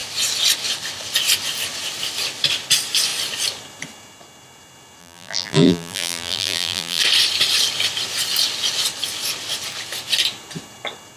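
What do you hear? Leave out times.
Gloved hands rubbing and working protein treatment through hair, a scratchy rustle in three long stretches with brief pauses between them.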